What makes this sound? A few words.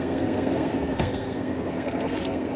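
splash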